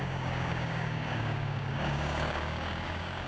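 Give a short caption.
Racing kart engine running hard, its pitch shifting up and down with the throttle and gear changes.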